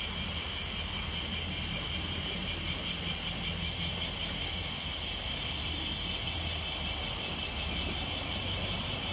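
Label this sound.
insects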